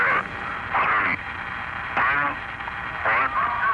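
Voice transmissions over a mission-control radio link, thin and band-limited: several short spoken calls, one after another with brief gaps.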